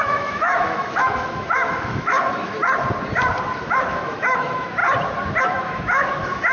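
Belgian Malinois barking steadily and rhythmically at a standing protection helper, about two barks a second: the hold-and-bark guarding of an IPO protection exercise.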